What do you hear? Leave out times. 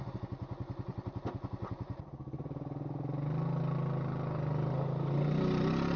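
Honda FourTrax ATV engine running as the quad plows snow.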